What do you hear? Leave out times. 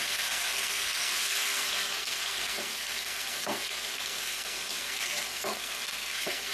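Callaloo and saltfish sizzling in a frying pan while a silicone spatula stirs it: a steady sizzle, broken by a few light knocks and scrapes of the spatula against the pan.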